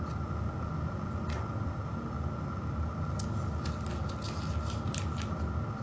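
Foil-lined Kit Kat snack-size wrapper being torn and peeled open by hand: a couple of faint crinkles, then a cluster of crackly crinkles and tearing in the middle, ending in one sharper crackle. A steady low background hum runs underneath.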